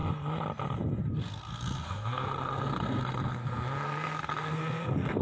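Off-road 4x4's engine revving, its pitch rising in steps and holding between them. A steady high whine sounds alongside.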